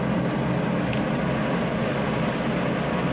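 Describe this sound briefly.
Steady background hum and hiss.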